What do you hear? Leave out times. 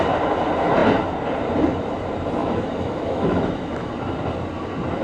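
Running noise of a Kintetsu Series 23000 Ise-Shima Liner electric express, heard from inside the train.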